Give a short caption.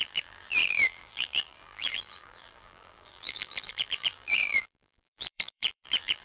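Small birds chirping and trilling, short calls falling in pitch among quick rattling trills.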